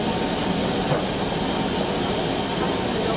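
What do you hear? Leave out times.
Standing BR Standard Class 7 'Britannia' steam locomotive letting off steam: a steady loud hiss of escaping steam.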